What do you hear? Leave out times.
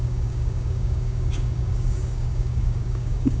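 Steady low electrical hum and hiss of an old studio videotape recording, with no speech.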